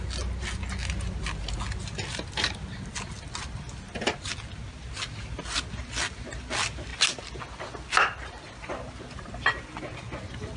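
A cleaver slicing through a raw banana flower onto a wooden chopping board: a run of short, crisp cutting strokes at roughly two a second, with one much sharper knock about eight seconds in. The strokes stop near the end.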